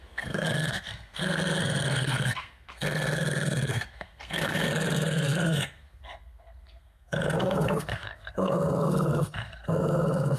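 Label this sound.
dog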